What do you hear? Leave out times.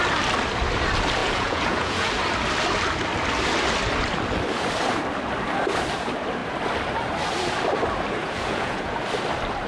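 Floodwater rushing over a road: a steady roar of water that swells and ebbs in quick surges.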